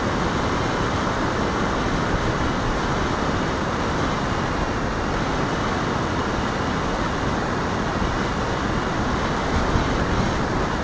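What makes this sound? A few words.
wind noise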